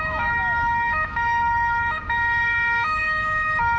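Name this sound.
siren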